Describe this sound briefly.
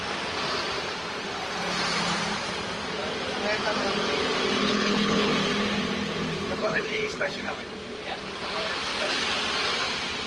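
Road traffic passing by.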